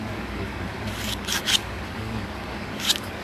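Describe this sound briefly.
Knife cutting skin and meat away from a singed goat head on a wooden chopping block: irregular sharp clicks and scrapes of the blade, some in quick clusters.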